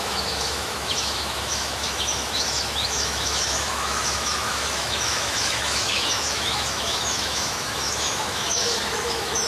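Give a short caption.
Birds chirping and calling over steady outdoor background noise.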